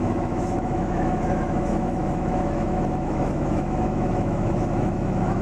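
Hisatsu Orange Railway HSOR-100 diesel railcar's engine running under power as the train pulls away from a station, heard from inside the car as a steady drone.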